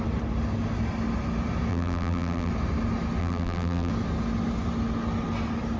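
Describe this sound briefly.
Steady street-traffic noise with a constant low engine-like hum and rumble, and a few light clicks and ticks scattered through it.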